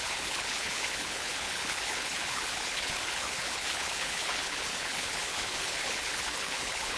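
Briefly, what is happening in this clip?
Small ornamental waterfall splashing over rocks.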